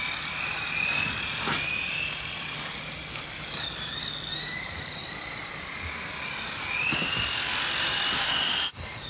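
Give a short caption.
Whine of a Tamiya F104 1/10-scale radio-controlled Formula 1 car's electric motor and gears, the pitch climbing and falling over and over as the car speeds up and slows for the corners, with a few short clicks along the way.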